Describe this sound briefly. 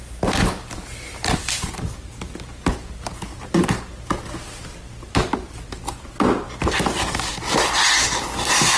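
Trading-card boxes being set down and stacked on a desk.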